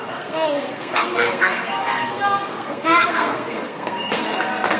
Breda, Nederlands - Breda station
During the time of a delayed train, sounds of the Breda station. Entering the station, people talking about the delayed trains, noisy sounds of the gates, and after this, a long ballet of passing trains, accompanied with endless announcements.